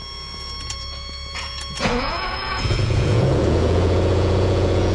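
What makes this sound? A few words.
car engine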